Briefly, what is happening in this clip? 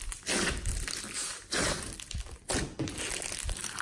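Hands squeezing, stretching and kneading a big mass of glossy slime mixed with foam beads, giving wet, crackling clicks and squelches in irregular clusters.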